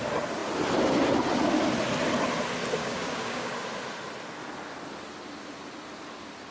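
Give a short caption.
A car driving over a paved multi-track level crossing.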